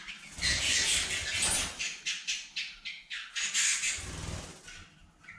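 Canaries fluttering and calling, with two loud bursts of wing flapping, about half a second in and again about three and a half seconds in, and short chirps between them.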